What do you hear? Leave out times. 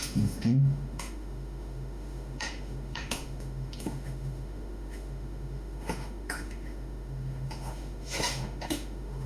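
Wooden serving spoon scraping and knocking against a glass baking dish and a plate as food is dished out.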